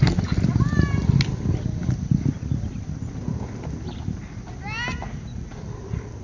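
Horse galloping on a dirt arena, its hoofbeats thudding strongly at first and fading over the first few seconds as it moves away. A person calls out briefly about a second in and again around five seconds in.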